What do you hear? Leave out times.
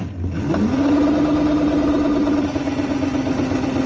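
Electric Razor go-kart's battery motor spinning its one driven wheel in place on a concrete floor in a burnout.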